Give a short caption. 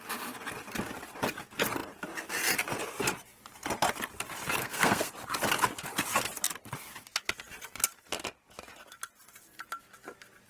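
Plarail plastic toy train rails clattering and scraping against each other and the cardboard box as they are unpacked by hand.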